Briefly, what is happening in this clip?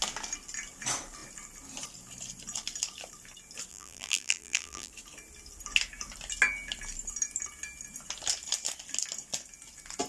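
Popping candy crackling in a ceramic mug of water: many small, sharp pops and clicks at irregular intervals.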